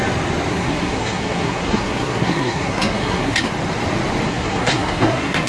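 Steady rumble of a Boeing 777-300ER's cabin during boarding, the air-conditioning running, with a few sharp clicks and clatters scattered through the second half.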